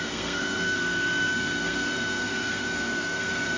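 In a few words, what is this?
CNC router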